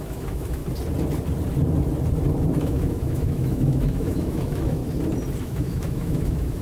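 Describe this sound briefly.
Steady rain with rolling thunder.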